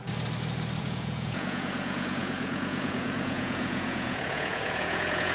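Heavy vehicle engine running steadily with a low hum, the sound shifting abruptly a few times.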